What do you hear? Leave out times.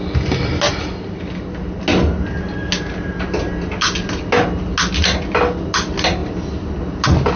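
Kitchen clatter: an irregular string of sharp clicks and knocks from utensils and dishes being handled.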